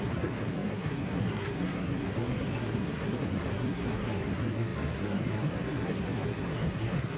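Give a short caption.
Steady, loud drone of a cruise ship's engine-room machinery running, a dense low rumble with a faint high whine above it.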